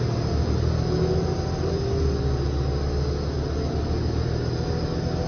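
Cabin sound of a 2007 New Flyer D35LFR transit bus with a Cummins ISL diesel engine and Allison B400R transmission running: a steady heavy low rumble with a faint whine that glides up and down.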